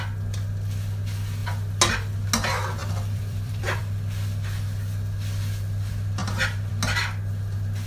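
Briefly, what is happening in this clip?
Spatula scraping and tossing pad Thai noodles with shrimp and egg around a nonstick wok, in a dozen or so irregular strokes, over a faint steady low hum.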